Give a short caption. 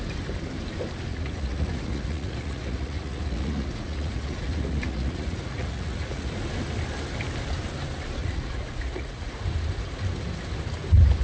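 Thunderstorm: heavy rain falling steadily, with rolls of thunder.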